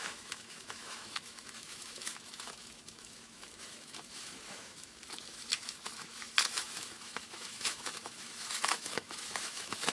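Plastic bubble wrap crinkling as it is handled and unwrapped from a box, with a scattering of sharp snaps, the loudest a little over halfway through.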